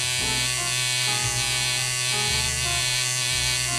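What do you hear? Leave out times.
Rotary tattoo pen machine running steadily on a wireless battery power supply: a continuous electric buzz with a steady hum.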